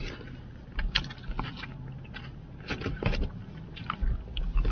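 Fingers picking fries out of a cardboard fry tray: scattered light crinkles and clicks of the tray and food being handled, with low bumps from the tray and hands knocking near the microphone, and mouth sounds of eating a fry near the end.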